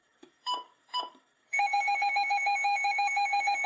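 Midland WR100 weather radio beeping twice as its menu buttons are pressed, then sounding its alert test tone: a loud, rapidly pulsing alarm that runs for nearly three seconds.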